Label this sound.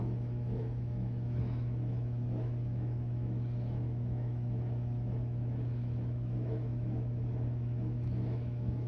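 hum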